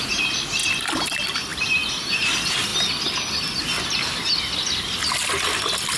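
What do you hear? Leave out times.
Water splashing and dribbling beside a rowboat as a hooked perch is brought to the surface and taken by hand, in several short bursts. Birds chirp in the background.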